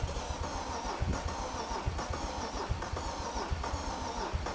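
BMW 330i ZHP's 3.0-litre inline-six being cranked by the starter motor, turning over steadily without firing. It won't catch because the fuel tank is nearly empty.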